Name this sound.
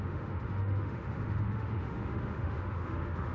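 traffic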